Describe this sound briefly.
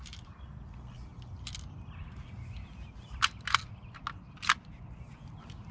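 Barra 1866 lever-action BB and pellet air rifle being handled.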